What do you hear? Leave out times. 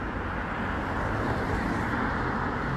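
City road traffic.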